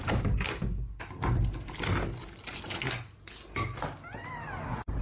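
Keys jangling and clicking in a front-door lock, with the latch and handle clunking as the door is unlocked and opened. About four seconds in comes a short squeal that rises and falls. It is followed by footsteps over a steady outdoor background.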